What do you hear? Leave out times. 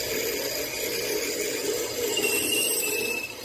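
A wood lathe spins a plastic blank at about 800 to 900 RPM while a 7 mm twist drill in the tailstock chuck is fed into it, boring the hole with a steady cutting noise and a wavering high squeal.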